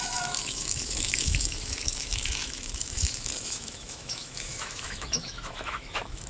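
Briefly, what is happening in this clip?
Water pouring and splashing steadily onto tomato plants and the soil around them as they are watered.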